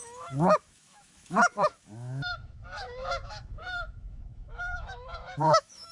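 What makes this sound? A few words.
goose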